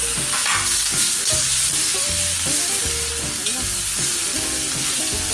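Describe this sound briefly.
Meat sizzling on the steel sear plate around a wood-burning fire pit, with a few sharp clicks of metal tongs and a spatula against the plate.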